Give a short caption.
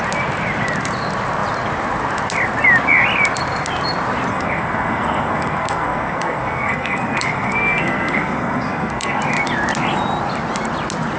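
A small fire of twigs and brush crackling as it burns down to embers.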